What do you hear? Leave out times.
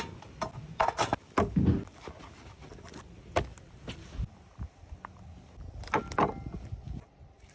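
Handling noise from grilling over charcoal: irregular clinks, knocks and clatter of metal grilling gear, a charcoal chimney starter, a grill grate and tongs, with a few stretches of rustling noise between them.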